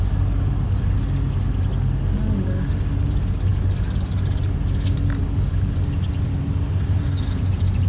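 Steady low hum and rumble of the small vehicle carrying the camera as it moves along.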